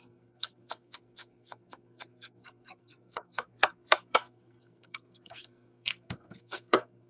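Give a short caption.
Ink pad dabbed and rubbed along the edges of a card panel: a run of irregular light taps and short scuffs.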